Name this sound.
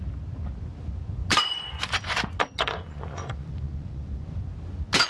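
rifle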